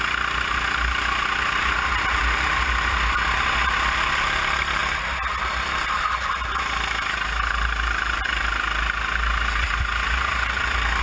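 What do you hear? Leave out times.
Onboard sound of a Sodikart RT8 rental kart's four-stroke engine running at speed around a track, its pitch rising and falling as the driver accelerates out of corners and lifts into them.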